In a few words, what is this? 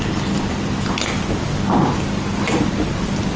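foil wrapper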